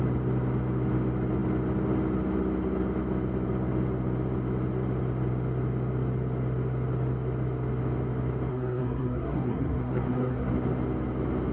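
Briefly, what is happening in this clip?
Steady drone of a Diamond DA40's engine and propeller in cruise, heard from inside the cockpit.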